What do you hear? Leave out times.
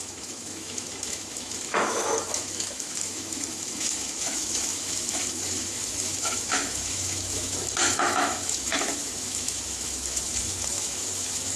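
Mashed boiled potato sizzling in hot mustard oil in a non-stick kadai, stirred with a wooden spatula.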